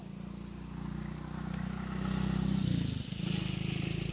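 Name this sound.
vehicle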